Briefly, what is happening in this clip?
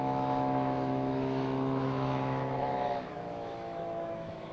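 The 3W-106 two-stroke gas engine of a half-scale Nieuport 11 model biplane running in flight, a steady buzzing drone.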